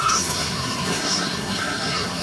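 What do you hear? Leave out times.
Wild birds calling.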